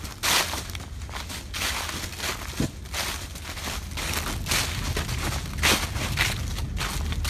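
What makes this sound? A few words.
footsteps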